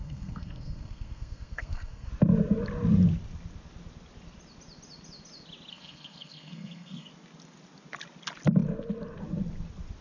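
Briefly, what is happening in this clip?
Canoe paddling.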